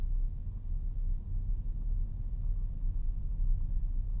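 Steady low rumble inside a moving car's cabin: the engine running and tyres rolling as the car turns at low speed.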